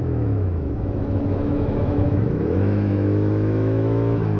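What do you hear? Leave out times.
Ducati motorcycle engine heard from the rider's seat.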